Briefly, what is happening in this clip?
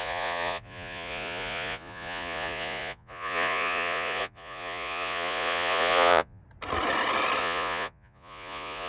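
Rough scraping and rubbing noise in a run of short clips, each cut off abruptly. Several grow louder before they stop.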